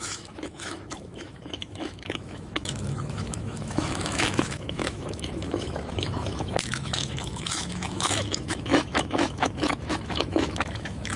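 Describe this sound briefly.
Close-miked eating: bites into a burger and crisp curly fries, with many sharp crunches and chewing.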